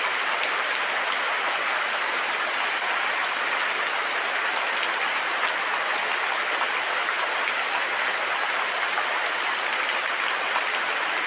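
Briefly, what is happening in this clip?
Steady heavy rain falling, a constant even hiss with scattered drop ticks.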